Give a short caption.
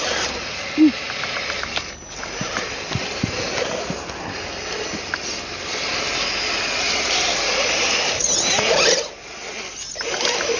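Electric motor and gearbox of a radio-controlled scale rock crawler whining in stop-start bursts as it is driven up bare rock.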